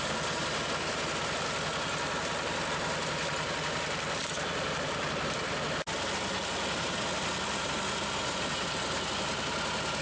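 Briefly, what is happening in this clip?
Road roller's engine running steadily at low speed, a continuous drone.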